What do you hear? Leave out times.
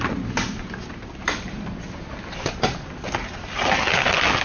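Woven plastic fertilizer sack rustling and crinkling as it is handled and opened, with scattered light knocks.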